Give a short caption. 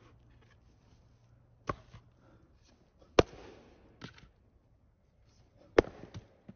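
Splitting axe chopping rounds of wood on a chopping block.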